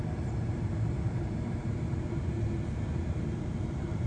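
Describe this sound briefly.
Steady low rumble inside the cabin of a Boeing 777-300ER on approach: its GE90 engines and the airflow over the fuselage, with a faint steady hum on top.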